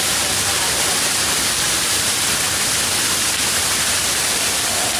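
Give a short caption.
Artificial waterfall pouring down a rock face into a pond.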